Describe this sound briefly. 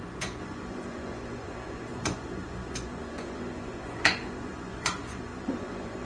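Scissors snipping fabric: about half a dozen sharp clicks at uneven intervals.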